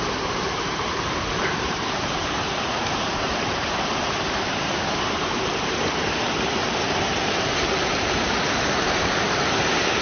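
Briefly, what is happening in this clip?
Steady rushing of a mountain stream, growing gradually louder.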